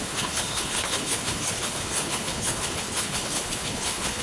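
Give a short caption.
Elk grazing close by.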